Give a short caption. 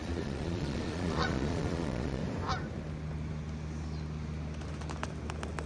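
Canada geese honking.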